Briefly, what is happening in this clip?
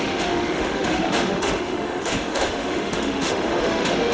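Passenger coaches rolling past at speed: their wheels clicking over rail joints above a steady rolling rumble.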